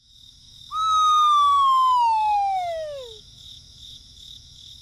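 A single whistle-like tone gliding steadily down in pitch for about two and a half seconds, starting about a second in, over a faint steady high chirring.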